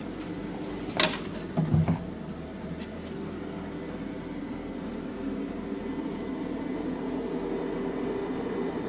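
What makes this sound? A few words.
inverter buzzer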